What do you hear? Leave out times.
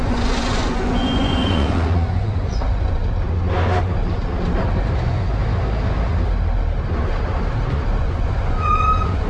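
Inside a moving MSRTC bus: the engine running and road noise as it drives.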